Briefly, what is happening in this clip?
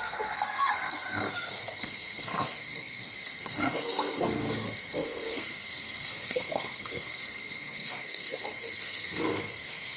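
Crickets chirping in a steady, rapidly pulsing chorus, with a few faint short squeaks scattered through it.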